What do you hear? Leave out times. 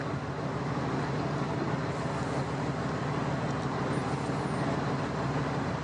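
Road traffic and heavy vehicle engines running steadily.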